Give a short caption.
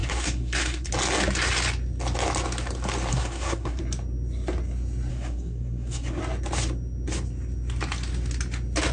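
Cardboard shipping box being opened by hand.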